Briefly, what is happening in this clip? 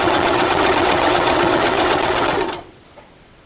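Electric sewing machine topstitching through terry cloth and cotton.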